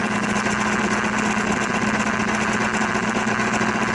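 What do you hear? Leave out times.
Scooter engine running at a steady pitch while riding, with a constant hiss over it.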